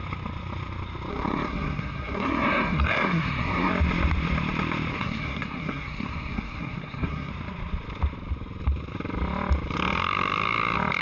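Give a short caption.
KTM dirt bike engine revving up hard and backing off again and again, with short drops in revs between pulls. Knocks and clatter come from the rough track, heard through a helmet-mounted camera.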